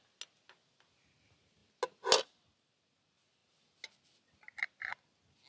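Metal spoon clinking and scraping against a glass jar as watermelon marmalade is spooned in: scattered light clicks, the loudest a double clink about two seconds in and a small cluster of clicks about a second before the end.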